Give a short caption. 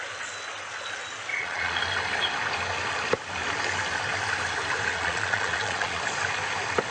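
Steady rush of flowing water.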